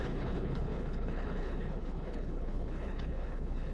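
Steady rush of a Chevrolet Camaro's climate-control fan blowing inside the closed cabin, set a little lower, with a low steady hum underneath.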